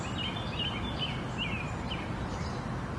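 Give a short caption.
Birds chirping in quick runs.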